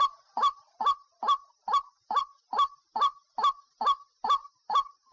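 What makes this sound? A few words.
waterhen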